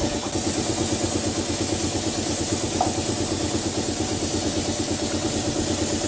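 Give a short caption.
Automatic wall-painting machine running, its compressor-fed spray gun working.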